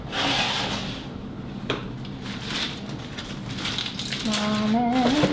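Wet, crumpled parchment paper crinkling and rustling as it is pulled open and stretched, with a sharp click about one and a half seconds in. A short gliding vocal sound comes near the end.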